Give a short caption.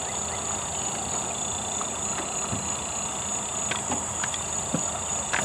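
Insects singing in a steady high, even drone.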